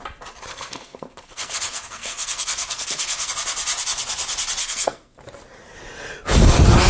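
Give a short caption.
Sandpaper (150 grit) rubbed by hand over the face of an engraved wood board.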